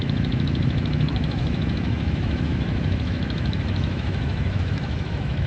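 An engine idling steadily, with a fast, even ticking above it that fades out about four seconds in.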